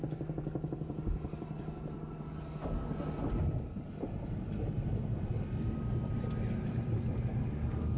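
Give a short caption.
Boat engine running steadily.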